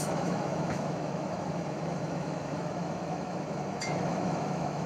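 Steady mechanical hum of a running machine, with a faint click about four seconds in.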